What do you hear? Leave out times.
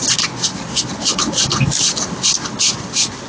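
Trading cards being thumbed through one after another as a deck is searched for a card.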